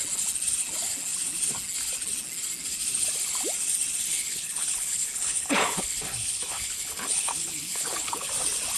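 Soft water trickling and lapping under a steady hiss, with a spinning reel being wound in as small faint clicks; one short, sharp sound stands out about five and a half seconds in.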